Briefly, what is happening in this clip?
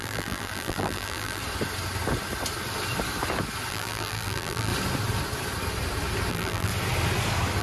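Motorcycle tricycle's engine running with road noise, heard from inside its sidecar while riding.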